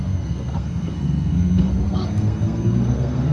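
Car engine running with a low rumble that gets louder and rises slightly in pitch from about a second in, like a gentle rev.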